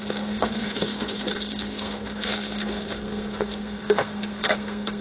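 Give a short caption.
Aluminium foil crinkling as pieces of resin-soaked cork are wrapped, mixed with clinks of a glass beaker and scattered knocks of handling on a workbench. A steady low hum runs underneath.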